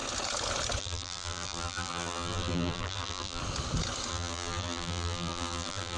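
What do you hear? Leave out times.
Mountain bike descending a rocky dirt trail.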